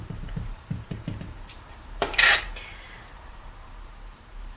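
A small ink pad dabbed quickly again and again onto a wood-mounted rubber stamp, making a run of soft taps. About two seconds in comes a brief scrape as the stamp is pressed onto the paper.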